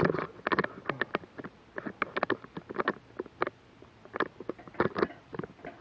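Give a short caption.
Handling noise from an action camera being moved through a tight wooden crawlspace: irregular knocks, clicks and scrapes as it bumps and rubs against the framing.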